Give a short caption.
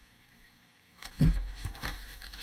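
Pages of a Little Golden Book picture book being turned and handled, paper rustling softly.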